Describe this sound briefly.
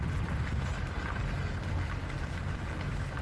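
A vehicle rolling slowly over gravel: a steady low rumble with scattered small crunches and ticks of stones under the tyres.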